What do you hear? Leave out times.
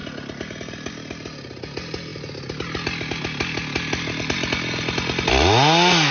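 Large Stihl MS 881 chainsaw idling.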